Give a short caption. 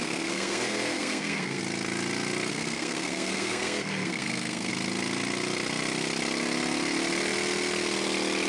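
Engines held at high revs during burnouts, the pitch wavering up and down.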